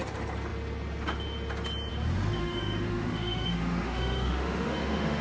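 Forklift running, its engine humming steadily, with its warning beeper starting about a second in and sounding short high beeps about every three-quarters of a second. A metal knock comes right at the start.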